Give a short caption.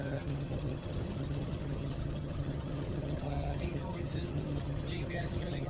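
Combine harvester running steadily, heard from inside the cab as a constant low engine hum.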